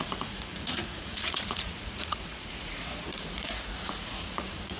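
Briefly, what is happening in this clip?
Thin clear plastic protective film being peeled off the edge of a monitor's bezel: scattered small crinkles and sharp crackles.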